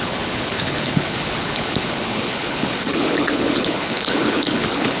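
Kinkajou chewing a banana: faint, irregular wet mouth clicks and smacks.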